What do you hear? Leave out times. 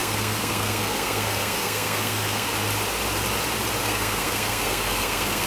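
Steady rain sound, an even hiss with no breaks.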